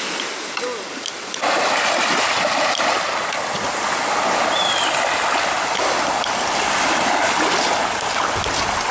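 Small waves washing on a pebble shore, a steady hiss that gets louder about one and a half seconds in, with scattered clicks of footsteps on pebbles and sand.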